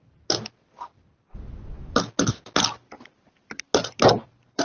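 Scattered faint clicks of a handheld calculator's keys being pressed.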